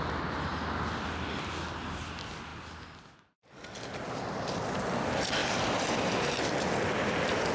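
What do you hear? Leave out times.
Ocean surf breaking on the shore, a steady rushing noise.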